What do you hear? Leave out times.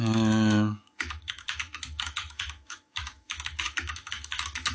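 Computer keyboard typing.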